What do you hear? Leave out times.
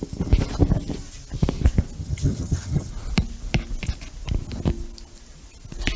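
Microphone handling noise: irregular low thumps and rustles as a handheld microphone is passed between presenters, with a few sharp clicks and a faint murmur.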